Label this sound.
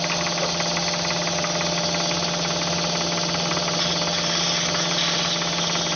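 lathe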